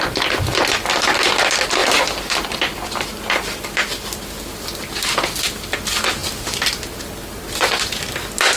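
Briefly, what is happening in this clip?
Thin plastic packaging bag and foam wrap crinkling and crackling in the hands as the bag is opened and its contents unwrapped.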